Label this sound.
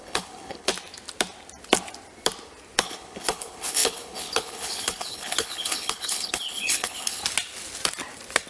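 hatchet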